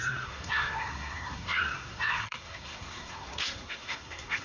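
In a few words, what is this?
puppy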